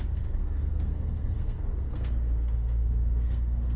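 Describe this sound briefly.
Riding inside a bus: a low engine drone that swells and eases, with the cabin rattling and creaking over it.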